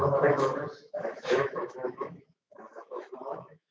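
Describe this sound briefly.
A person's voice speaking, in three stretches with short pauses between them.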